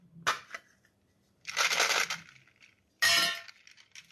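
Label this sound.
candy wrapper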